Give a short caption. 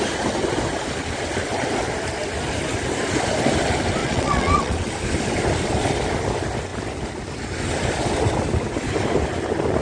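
Small waves washing in and breaking on a shore of crushed dolomite, with wind buffeting the microphone.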